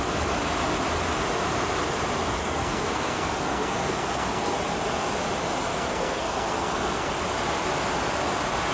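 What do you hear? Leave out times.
MTR M-Train electric train pulling out of an underground station behind platform screen doors.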